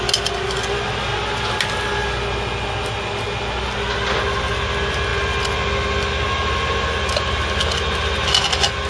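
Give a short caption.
Tow truck's deck hydraulics and winch whining steadily as the vehicle is let down off the bed.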